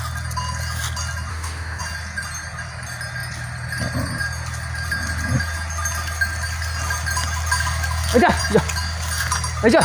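Goats bleating: three short, loud calls in the last few seconds, two close together and then one more, over a low steady background.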